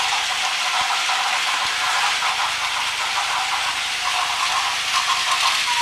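Several battery-powered Plarail toy trains running on plastic track: a steady whir and rattle of small motors and wheels on the rails. A short steady tone sounds near the end.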